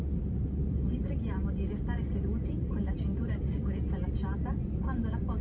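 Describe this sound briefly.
Airbus A319 cabin noise during the climb: a loud, steady low drone of the jet engines and rushing air heard from inside the cabin, with a voice talking over it.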